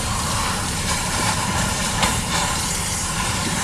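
Garden hose running water into an old clay drain pipe: a steady rushing hiss with a low rumble under it, and one short knock or scrape about two seconds in as the hose is pushed into the pipe.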